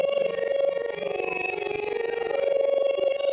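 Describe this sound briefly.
Harmonium holding sustained reed notes that shift from one chord to the next.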